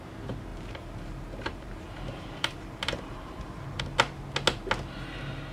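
About a dozen light, sharp, irregular clicks and taps from hands working at the plastic screen lid of a laptop while the screen's mounting screws are fitted, the loudest bunched together in the second half.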